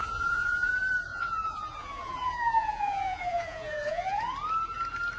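Fire engine siren wailing: the pitch climbs quickly, falls slowly over about three seconds, then climbs again about four and a half seconds in.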